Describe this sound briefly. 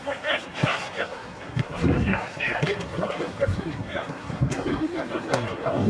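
Footballers' shouts across an outdoor pitch.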